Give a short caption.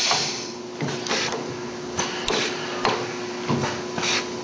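Electroimpact semi-automatic C-frame riveter running three fastening cycles.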